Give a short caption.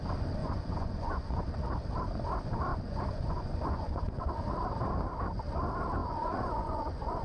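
Wind buffeting the microphone of an action camera on a moving road bike, heard as a heavy, steady rumble with road noise.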